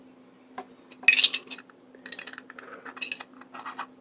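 Solid-brass pocket compass and its metal lid being handled, clinking together: a sharp metallic clink about a second in, followed by a run of lighter clicks.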